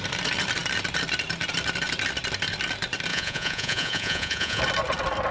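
Battery-powered toy blender running: a steady motor whir with a fast rattle of the plastic strawberry pieces spinning in the jar.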